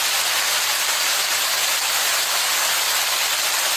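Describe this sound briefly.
Heavy rain falling and splashing onto wet, mossy rock: a steady, even hiss with no break or change.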